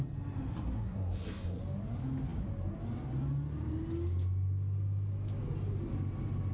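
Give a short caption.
McNeilus rear-loader garbage truck running a packing cycle: the hydraulic packer panel sweeps and crushes bags of trash out of the hopper, with a steady hydraulic whine and metal clanks and crunches.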